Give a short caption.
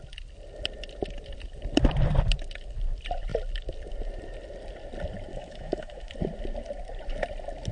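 Muffled underwater water movement, sloshing and gurgling against the microphone, with irregular low thumps.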